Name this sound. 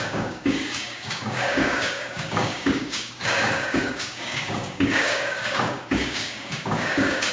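breathing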